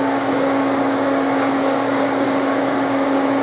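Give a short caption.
Steady hum of a running electric fan: an even rush with one constant low tone underneath.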